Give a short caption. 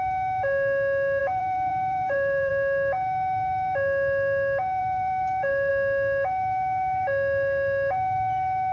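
Railway level-crossing warning alarm from a pole-mounted loudspeaker sounding a steady two-tone signal.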